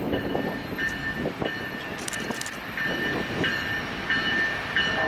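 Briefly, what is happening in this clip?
A BNSF diesel-electric freight train approaches and passes: the lead locomotives' engines run.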